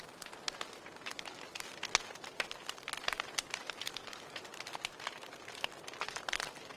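Burning book pages crackling: a steady run of small irregular pops and snaps over a soft hiss, with one sharper pop about two seconds in and a denser cluster near the end.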